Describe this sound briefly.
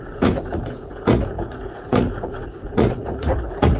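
Brother PE800 embroidery machine stitching a border on felt. Scattered single stitches come first.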